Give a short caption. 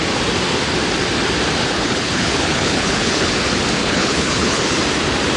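River water pouring over a long concrete dam spillway and rushing over the rocks below: a steady, unbroken rush of falling water.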